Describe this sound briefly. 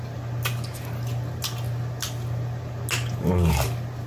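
Close-miked chewing of a mouthful of crab salad: scattered wet mouth clicks and lip smacks.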